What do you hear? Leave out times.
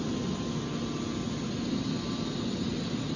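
Steady industrial machine hum with a low tone and a fainter higher whine.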